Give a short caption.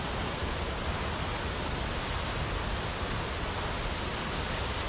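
Waterfall: falling water rushing steadily, an even hiss with a strong low rumble beneath it.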